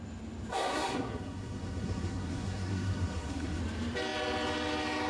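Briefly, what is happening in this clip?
A Norfolk Southern diesel locomotive's engine rumbles as it goes by, and its horn sounds three blasts.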